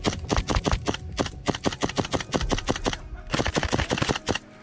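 Airsoft gas blowback pistol (Tokyo Marui Hi-Capa 4.3) fired in a long rapid string of sharp shots, about five or six a second. A short pause comes about three seconds in, then another quick burst that stops about half a second before the end.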